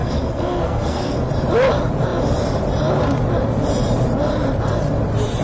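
Road and engine noise inside a moving patrol car's cabin, a steady low rumble. A brief vocal sound comes about one and a half seconds in.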